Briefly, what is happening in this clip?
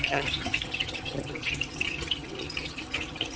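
Peeled boiled eggs frying in a little hot oil in a nonstick pan: a steady sizzle dense with small crackling pops.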